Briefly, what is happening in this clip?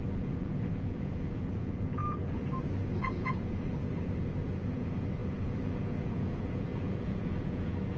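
Combine harvester running while harvesting soybeans, heard inside the cab: a steady machine drone with a low hum.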